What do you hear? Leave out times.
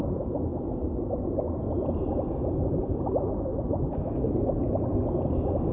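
Muffled underwater noise picked up by a GoPro sealed in its waterproof housing, with nothing heard above a low rumble and hiss, and scattered faint clicks.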